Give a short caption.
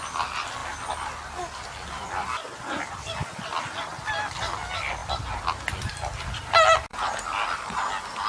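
A flock of greater flamingos honking and gabbling, a dense goose-like chatter of many short calls.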